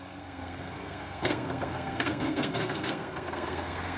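A steady low engine hum fades in. About one and a half seconds in comes a loud hiss, then a string of short hisses over the next second and a half.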